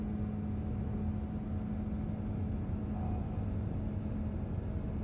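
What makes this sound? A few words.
car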